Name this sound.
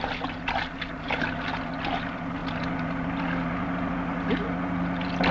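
boat engine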